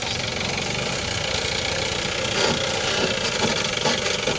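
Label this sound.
vehicle engine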